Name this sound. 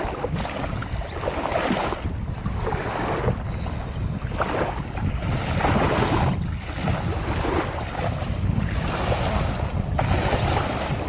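lake waves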